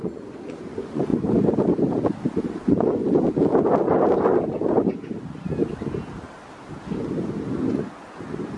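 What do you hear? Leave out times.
Wind gusting across the camera microphone: a loud, low rushing noise that swells and drops.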